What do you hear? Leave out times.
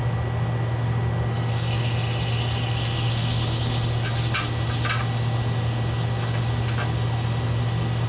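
Ozone generator humming steadily as ozonated oxygen bubbles through liquid ammonia, with a soft hiss of gas.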